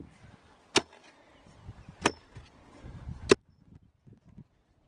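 A steel digging tool striking stones in hard ground at the bottom of a post hole: three sharp strikes about a second and a quarter apart, each with a brief metallic ring, between softer scraping of soil.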